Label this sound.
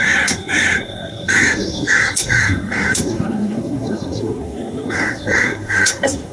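crow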